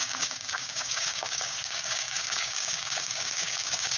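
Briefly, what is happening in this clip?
Meat sizzling as it fries in an iron wok, with frequent clicks and scrapes from a metal spatula stirring it. The sound breaks off abruptly a few times and picks up again.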